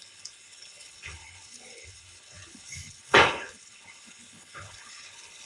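Pork with onions and tomatoes frying in a pan, a faint steady sizzle, with one sharp loud knock about three seconds in.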